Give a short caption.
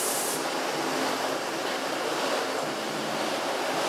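Taiwan Railway DRC1000 diesel multiple unit departing and rolling slowly past the platform, its diesel engines humming steadily.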